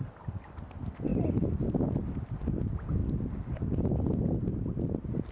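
Wind buffeting the microphone in gusts, a low rough rumble that grows loud about a second in.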